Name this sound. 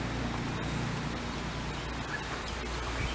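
ambient noise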